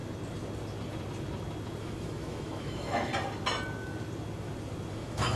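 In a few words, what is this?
kitchen clatter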